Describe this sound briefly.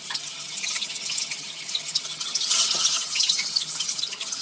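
Curry leaves and green chillies frying in hot oil in a steel kadhai.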